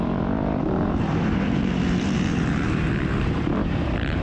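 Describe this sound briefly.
Yamaha YZ250F four-stroke single-cylinder motocross engine under hard riding.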